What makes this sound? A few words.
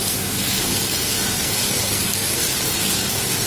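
frying food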